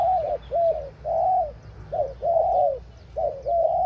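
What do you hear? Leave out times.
Spotted dove cooing over and over.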